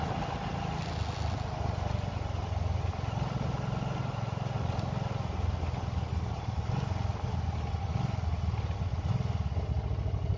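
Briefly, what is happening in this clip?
Can-Am motorcycle's engine running under way, mixed with wind and road noise.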